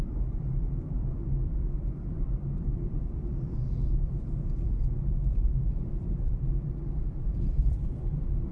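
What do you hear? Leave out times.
Steady low rumble of road and engine noise inside a Mazda3's cabin while driving.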